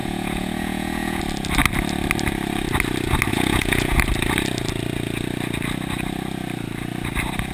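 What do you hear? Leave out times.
Dirt bike engine running while the bike is ridden over a rough trail.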